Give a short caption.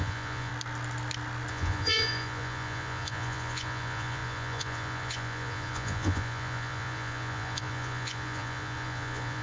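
Scattered computer keyboard and mouse clicks as dimension values are typed in, over a steady low electrical-sounding hum.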